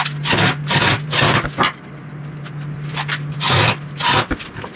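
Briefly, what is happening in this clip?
Scattered clicks, taps and knocks of wood and metal bar clamps being handled and set on a wooden frame on a bench, over a steady low hum.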